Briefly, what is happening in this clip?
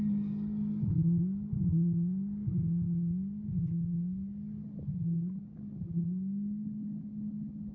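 Motorized watercraft engine running at speed on open water.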